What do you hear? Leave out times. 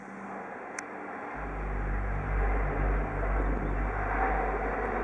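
Boeing 777-300's twin jet engines at takeoff power.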